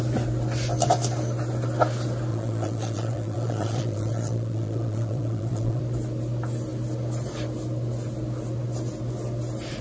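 Fingers rubbing and scratching the fleece surface of a plush bunny pouch: a faint, continuous scratchy rustle over a steady low hum.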